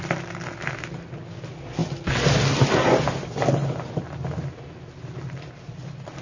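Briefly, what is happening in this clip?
Hands scooping and sifting a heap of crumbled, dried slab of baking soda, lemon Comet and chalk.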